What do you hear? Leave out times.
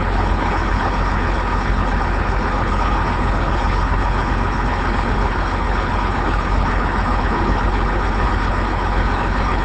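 Heavy tow truck's diesel engine running steadily, with a steady high whine over the low engine hum.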